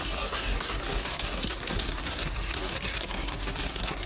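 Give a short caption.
Heavy rain pelting the roof and windshield of a moving car, heard from inside the cabin: a steady, dense patter over the low rumble of the car and its tyres on the wet road.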